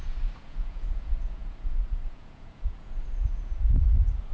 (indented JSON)
{
  "title": "UCSB Student Health - Early Morning at UCSB Student Health Field",
  "date": "2019-10-19 09:15:00",
  "description": "This recording was taken in the early hours of a warm autumn Saturday. You can hear Santa Barbara awaken in the early morning.",
  "latitude": "34.41",
  "longitude": "-119.85",
  "altitude": "24",
  "timezone": "America/Los_Angeles"
}